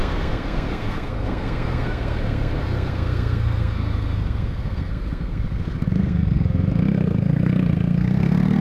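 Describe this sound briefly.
A sport motorcycle's engine running steadily under the rider on the road.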